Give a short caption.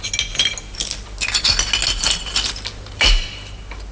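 Dishes and cutlery clinking and clattering as they are handled.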